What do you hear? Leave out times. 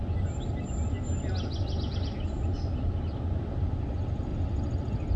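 Birds chirping over a steady low outdoor rumble.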